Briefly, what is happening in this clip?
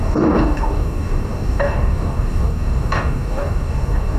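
Scattered clicks, taps and light knocks of hand work at a lawn tractor tire, a plastic tire-sealant bottle and small tools being handled.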